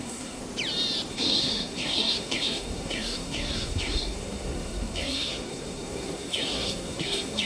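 A bird chirping: a run of about a dozen short chirps, each falling in pitch, over a steady background hiss.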